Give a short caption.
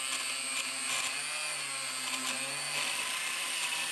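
Handheld angle grinder with an abrasive disc cutting into a steel knife blank clamped in a vise.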